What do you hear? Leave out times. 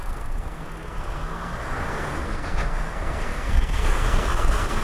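Road traffic on a town street: motor vehicles running under a steady low rumble.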